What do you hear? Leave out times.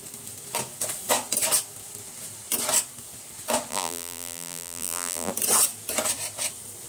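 Noodles sizzling in a frying pan while a metal spatula and spoon stir and toss them, with repeated clicks and scrapes of the utensils against the pan.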